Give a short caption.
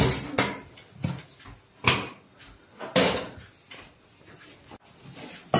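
Metal kitchenware being handled on a gas stove: a wire grate rack, an enamel kettle and an aluminium pan knocking and clanking as they are moved and set down, several separate knocks.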